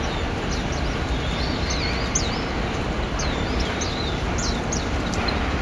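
A mixed flock of small songbirds calling: many short, thin, high chirps that bend up or down, several a second and overlapping, over a steady low background noise.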